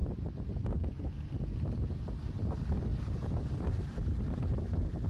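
Wind blowing hard across the microphone: a loud low rumble that flutters and rises and falls unevenly.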